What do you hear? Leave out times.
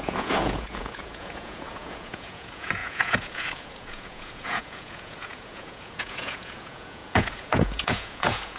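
Nails being hammered into old wooden pallet boards.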